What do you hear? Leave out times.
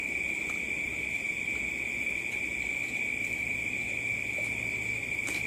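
A steady high-pitched insect trill, like crickets, running without a break. A few faint clicks of eating by hand sit under it.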